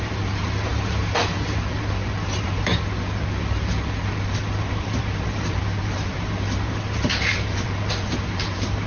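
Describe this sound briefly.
A handful of scattered knocks and clatters of kitchenware being handled.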